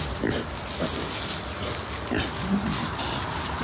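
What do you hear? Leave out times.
Pigs grunting in short, separate grunts, a handful of times.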